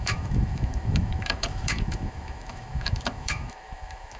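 A screwdriver-style torque wrench clicking as it cams over on scope ring cap screws: sharp single clicks about every second and a half, each one a screw reaching its set torque. Low handling rumble underneath, fading out near the end.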